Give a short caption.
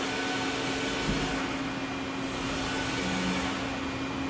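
Doosan DBC-130L-II CNC horizontal boring mill making rapid axis traverses. An axis-drive whine rises as the axis speeds up, holds, and falls away as it stops.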